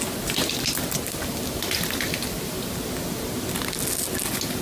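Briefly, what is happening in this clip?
Green-cheeked conures crunching and picking at dry food with their beaks: faint, irregular small crackles and clicks, a few at a time.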